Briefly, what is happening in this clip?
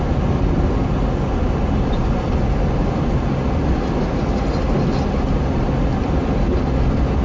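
Car driving slowly, heard from inside the cabin: steady engine and road rumble.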